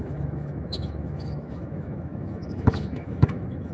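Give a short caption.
A basketball bouncing on a hard outdoor court: about five sharp, irregularly spaced thuds.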